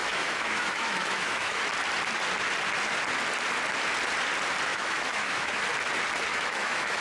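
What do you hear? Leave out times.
A concert-hall audience applauding.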